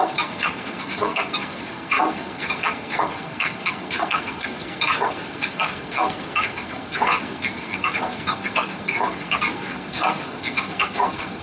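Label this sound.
pocket watch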